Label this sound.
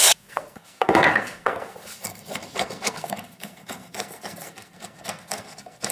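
chisel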